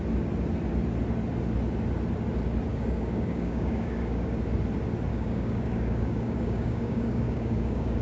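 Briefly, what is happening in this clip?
Steady low machine hum of a workshop.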